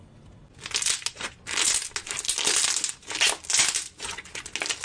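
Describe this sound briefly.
Thick slime squeezed and stretched by hand, giving small sticky pops and clicks.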